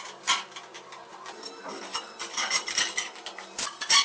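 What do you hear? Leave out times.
Tiling hand tools clinking, tapping and scraping on hard surfaces.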